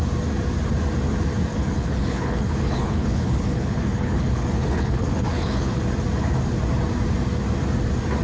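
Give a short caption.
Interior cabin noise of a Waratah double-deck electric train running along the line: a steady low rumble of wheels on track with a thin steady hum over it.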